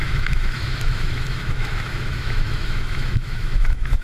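Wind buffeting an action camera's microphone as a Yeti SB66 mountain bike descends fast on a slippery, muddy forest trail: a steady low rumble over the hiss of tyres and the rattle of the bike. Two sharp knocks, about half a second in and near the end, as the bike hits bumps.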